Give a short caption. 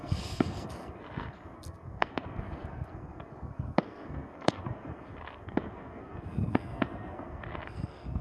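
A fireworks battery (cake) firing.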